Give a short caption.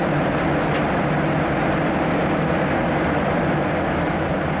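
Airliner cabin noise heard from a passenger seat: a steady rush of engine and airflow noise over a low hum.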